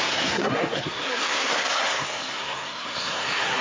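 Waves washing onto a sandy beach, a steady hiss of surf that swells and ebbs twice.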